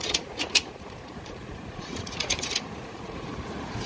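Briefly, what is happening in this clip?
1953 Philco-York console air conditioner running with a steady hum and rush of air. Its loose front grille panel clatters in several short bursts of clicks and rattles as it is handled.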